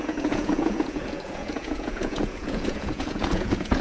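Mountain bike rolling down a dirt forest trail: continuous tyre noise on the dirt and leaves, with many small rattles and knocks from the bike over the rough ground.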